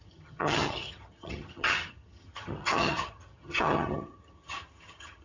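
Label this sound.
metal channel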